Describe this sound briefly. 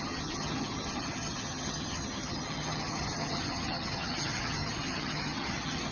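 A gas heating torch burning steadily with an even rushing noise, preheating thick steel plate to about 150–180 °C before welding.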